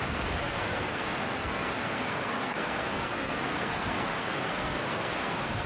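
Steady, even rushing noise of outdoor ambience at the water's edge, with light wind buffeting on the microphone now and then.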